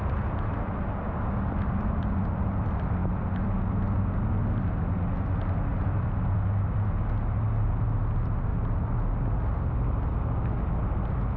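Heavy rain falling steadily: a dense, even hiss with scattered ticks of single drops, over a low steady hum.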